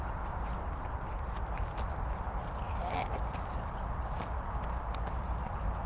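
A Staffordshire bull terrier's paws thudding and scuffing on grass as it spins in circles, heard as scattered soft knocks over a steady low rumble.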